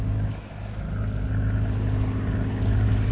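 A sailboat's engine running steadily under way, a constant low drone with water rushing along the hull. The sound dips briefly about half a second in.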